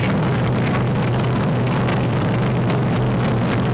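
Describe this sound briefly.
Drag-car engines running loudly and steadily as the cars roll up to the starting line, a low drone that holds level without revving up.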